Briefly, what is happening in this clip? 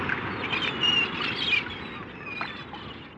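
Ocean waves washing on a shore.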